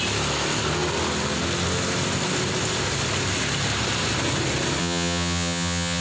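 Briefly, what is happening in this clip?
Very heavy rain: a steady hiss of the downpour together with water pouring off a roof edge and splashing down.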